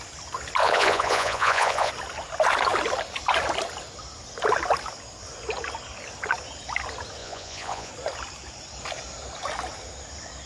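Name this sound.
water splashing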